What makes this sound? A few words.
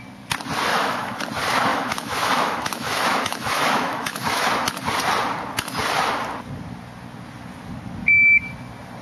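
pistol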